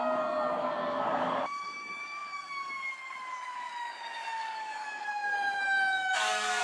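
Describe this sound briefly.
Fire truck sirens winding down.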